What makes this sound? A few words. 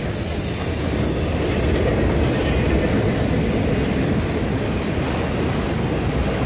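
freight train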